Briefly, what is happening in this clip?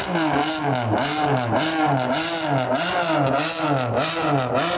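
Sports car engine revved over and over.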